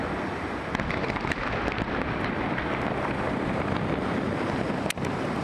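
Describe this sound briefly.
Fireworks going off over the steady, dense noise of a large crowd, with a few sharp cracks standing out.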